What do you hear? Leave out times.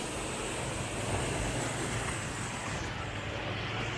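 Off-road pickup truck's engine running steadily, a low drone under a heavy wash of driving noise.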